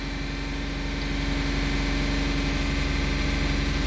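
Audi A8 V-engine running steadily at about 2,800 rpm, heard from inside the cabin, held there by the VCDS basic setting during the intake manifold runner (swirl flap) motor adaptation with brake and full throttle pressed. It gets a little louder about a second in.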